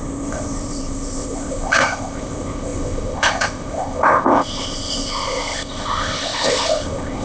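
Urad dal bhallas frying in hot oil in a metal kadhai, a steady high sizzling hiss, with four sharp clinks of a metal slotted spoon against the pan, the loudest two close together about halfway through.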